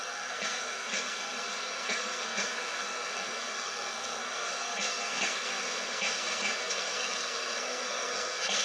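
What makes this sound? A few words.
train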